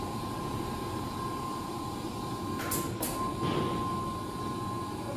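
Electric hydraulic operating table's pump motor running steadily with a thin high whine as the tabletop is adjusted. There are a couple of clicks about two and a half seconds in and a short beep near the end.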